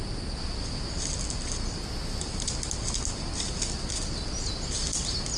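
Field ambience: a steady, high-pitched insect drone, with short bird chirps and chips coming in over it from about half a second in and a few quick gliding calls near the end, all over a low hiss.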